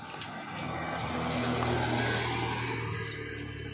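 A small motorbike passing on the road. Its engine and tyre noise grows to a peak about two seconds in and then fades away.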